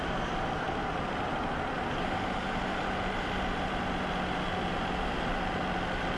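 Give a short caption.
Vauxhall Omega's 3.2-litre 24-valve V6 engine running on the road, picked up by a microphone in the engine bay beside the K&N air intake, under steady road noise.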